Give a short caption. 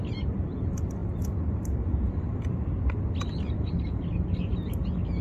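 Small birds chirping in short, quick calls again and again over a steady low outdoor rumble, with a few faint clicks.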